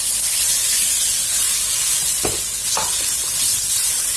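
Boiled potato pieces sizzling in hot mustard oil and spice paste in a nonstick pan while a spatula stirs them, with two light knocks about two and a half and three seconds in.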